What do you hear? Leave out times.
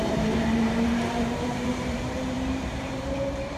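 Intercity double-deck electric train pulling away, its motors whining and rising slowly in pitch as it gathers speed, fading as it goes.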